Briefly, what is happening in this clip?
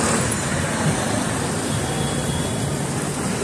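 Steady roadside traffic noise: the continuous din of passing vehicles on a busy street.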